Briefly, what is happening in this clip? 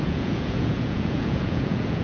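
Steady rush of water pouring through a dam's open spillway gates and churning in the tailwater, with wind buffeting the microphone.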